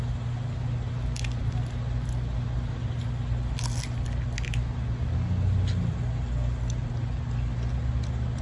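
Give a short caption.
A steady low hum runs throughout.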